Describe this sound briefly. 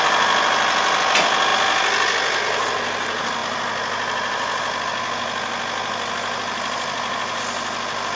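Four-row rice combine harvester's engine restarted after stalling: a brief crank.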